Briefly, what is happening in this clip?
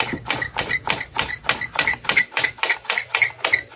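Hammer striking nails into deck framing lumber: four quick blows, a pause.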